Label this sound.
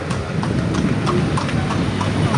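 horse hooves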